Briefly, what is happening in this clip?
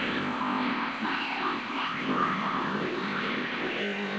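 Several 80cc two-stroke motocross bikes racing, their engines revving up and down at different pitches and overlapping in a continuous drone.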